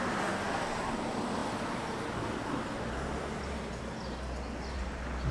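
Street traffic: the even noise of a vehicle going by, then a steady low engine rumble from about two and a half seconds in.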